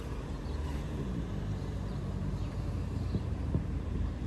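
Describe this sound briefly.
Traffic noise heard from an electric motorcycle riding through city streets: road and wind noise with cars around.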